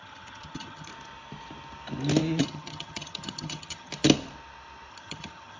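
Handling noise: a run of light clicks and knocks from hands working a precision screwdriver and small parts, with one sharp knock a little after four seconds. A short hummed voice sound comes about two seconds in, and a faint steady high tone sits underneath.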